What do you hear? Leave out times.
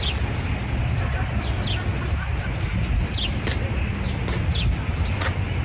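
Small birds chirping, many short calls repeating throughout over a steady low rumble.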